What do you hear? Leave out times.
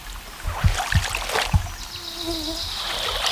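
Water trickling and splashing as a glass jar trap is emptied through a mesh net into a plastic basin, with several light knocks from the handling.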